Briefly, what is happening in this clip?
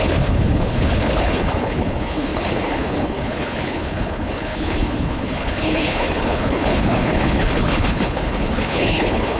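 Double-stack intermodal freight train passing close at speed: a loud steady rumble of steel wheels with repeated clickety-clack over the rail joints.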